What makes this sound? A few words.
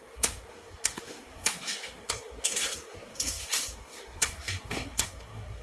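kitchen utensils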